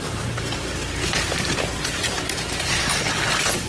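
Rottweiler puppies' paws tapping on a stone-tiled floor: a few light, scattered clicks over a low steady hum.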